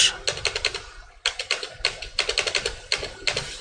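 Computer keyboard typing: irregular runs of quick key clicks as data is keyed into form fields, with a brief pause a little after a second in.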